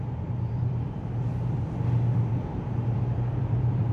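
A steady low hum over even background noise, with no distinct events.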